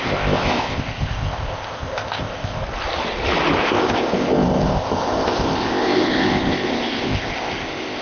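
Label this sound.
waves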